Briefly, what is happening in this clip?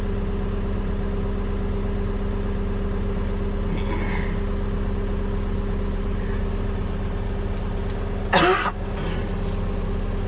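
Engine of a machine idling steadily.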